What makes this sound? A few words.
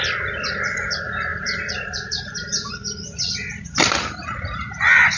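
bird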